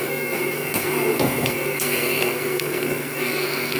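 A few light clicks and taps, four in all, over a steady low room hum, as the camera is handled and moved.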